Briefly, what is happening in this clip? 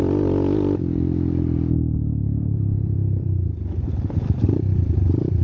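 Single-cylinder trail motorcycle engine heard from on board while riding a rough dirt track, its revs repeatedly climbing and dropping as the throttle is opened and closed, with the bike rattling over the bumps.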